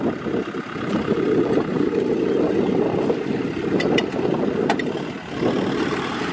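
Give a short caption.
Kubota M6040SU tractor's diesel engine running steadily while its tyres and rear tiller churn through deep, waterlogged mud.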